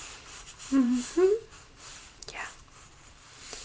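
A woman's soft, closed-mouth 'mm-hmm' of acknowledgement about a second in, the second part rising. A faint swish follows about halfway through, over quiet room tone.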